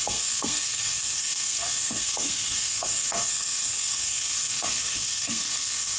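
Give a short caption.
Marinated chicken pieces sizzling as they fry in a nonstick pan, with a wooden spatula scraping and tapping as it stirs.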